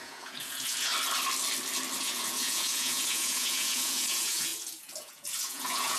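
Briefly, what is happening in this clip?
Bathtub and shower water running.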